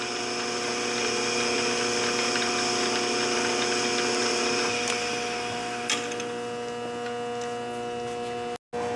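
Vintage 1952 Shopsmith 10ER running on the slow-speed reduction kit: its 1725 RPM AC motor gives a steady hum while the belts and pulleys turn the spindle down at about 213 RPM. A single sharp tick comes about five and a half seconds in, and the sound cuts out for an instant near the end.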